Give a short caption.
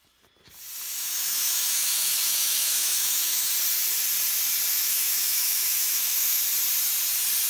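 Plasma cutter cutting steel.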